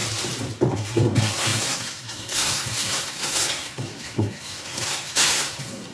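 Plastic grocery packaging crinkling and rustling in irregular bursts as it is pulled off and handled, with a few soft knocks of items set down on fridge shelves.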